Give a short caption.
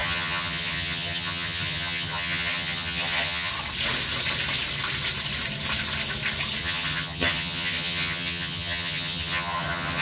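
Water flowing steadily along a stone-lined irrigation ditch, an even rushing hiss.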